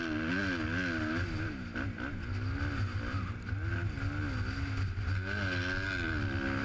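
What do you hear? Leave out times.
Yamaha YZ250 two-stroke motocross engine revving hard and backing off again and again as it is ridden around the track.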